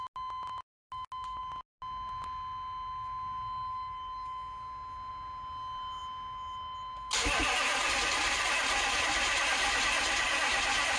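A steady high beep, then about two-thirds in the 6.5L turbo diesel is suddenly cranked and started, running loudly with a fast pulsing beat. This is the first start after a fuel injection pump replacement, with the injector lines being bled of air.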